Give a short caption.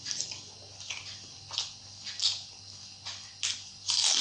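Close-miked chewing of hand-eaten rice with methi shak: wet, irregular mouth clicks and smacks.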